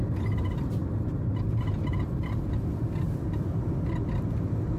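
Road and engine noise heard inside the cabin of a moving car: a steady low rumble.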